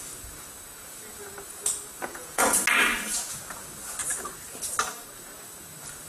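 Billiard balls clacking: a sharp click about two and a half seconds in, followed at once by a loud, ringing ball-on-ball impact, then a softer knock about two seconds later.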